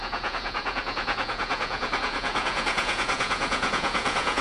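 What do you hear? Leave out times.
NSW C36 class 4-6-0 steam locomotive 3642 working hard up grade, its exhaust beating in a rapid, even rhythm.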